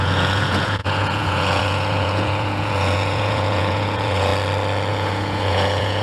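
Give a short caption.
Straight-piped New Holland tractor diesels, a T7040 and an 8970, running steadily under load while pulling square balers.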